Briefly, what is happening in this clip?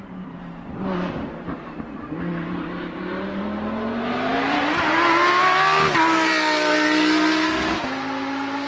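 2018 Lamborghini Huracán Super Trofeo EVO race car's 5.2-litre naturally aspirated V10 revving up hard.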